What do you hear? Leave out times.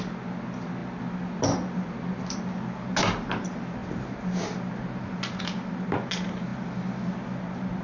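Casino chips clacking as they are handled and stacked into the rack: a dozen or so irregular sharp clicks over a steady low hum.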